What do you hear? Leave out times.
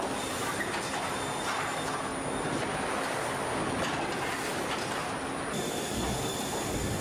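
Particleboard production-line machinery running, roller conveyors and forming equipment.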